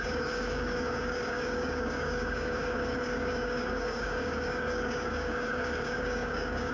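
Zetor 7340's four-cylinder turbo diesel engine running steadily under way, heard inside the tractor cab, with a steady tone over the engine's rumble.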